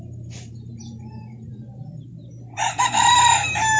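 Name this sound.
rooster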